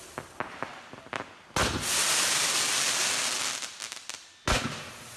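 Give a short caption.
Fireworks being set off.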